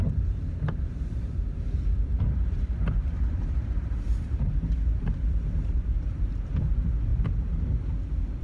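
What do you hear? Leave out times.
Steady low road rumble of a moving car heard from inside the cabin, with scattered sharp ticks at irregular moments.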